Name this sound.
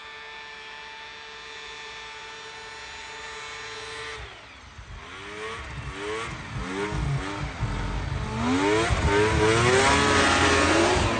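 snowmobile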